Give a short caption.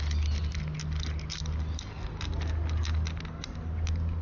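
A cat chewing dry kibble close up.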